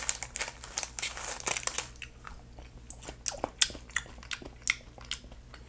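A small plastic snack bag crinkling as it is opened, then crisp crunching as dried, barbecue-flavoured Larvets insect larvae are chewed: many short, sharp cracks.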